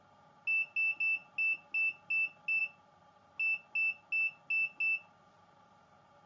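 Key-press beeps from a VEVOR ET828 multimeter as its function keys are pressed repeatedly. There are twelve short, high beeps in two quick runs: seven starting about half a second in, then five more from about three and a half seconds in.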